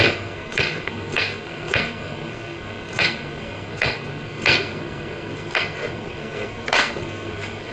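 Kitchen knife slicing a cucumber on a cutting board: about nine sharp knocks of the blade striking the board, irregularly spaced half a second to a second apart.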